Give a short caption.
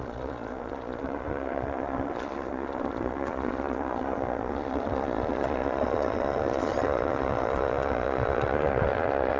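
LMS Princess Royal class 4-6-2 steam locomotive 46203 Princess Margaret Rose working a passenger train, its exhaust and the train's running sound growing steadily louder as it approaches. Wind buffets the microphone in the first part.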